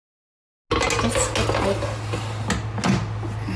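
Philips air fryer being closed up and set: a few clicks and knocks of the basket going in and the timer dial being turned, the loudest about two and a half seconds in, over a steady low hum that starts about half a second in.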